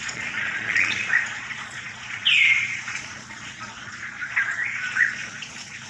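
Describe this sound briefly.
High-pitched animal calls.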